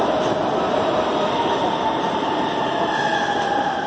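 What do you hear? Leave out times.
Electric commuter train pulling into a station.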